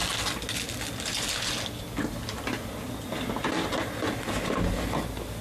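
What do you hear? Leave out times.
Foil wrappers of 2018 Bowman Jumbo baseball card packs crinkling and tearing as they are pulled from the box and ripped open, in several bursts with short quieter gaps and a few sharp crackles.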